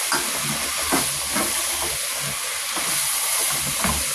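Pot of meat and tomatoes sizzling on the stove, a steady hiss with a few light knocks scattered through it.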